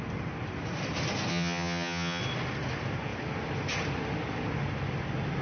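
A steady low hum in the background, with one sharp plastic click about three and a half seconds in as a white plastic carburettor float is pressed onto the carburettor body.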